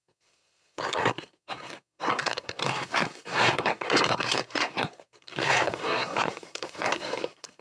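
Loud rustling, scraping and crinkling right against the phone's microphone, in irregular bursts from about half a second in until just before the end: handling noise as the phone is moved about and covered.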